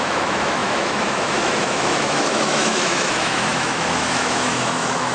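Steady city street traffic noise, with a low engine hum from a vehicle coming in about two seconds in.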